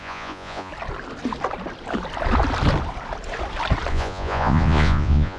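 Kayak paddle blades splashing into the sea stroke after stroke, with water washing along the hull. Gusts of wind buffet the microphone with a low rumble about two and a half seconds in and again near the end.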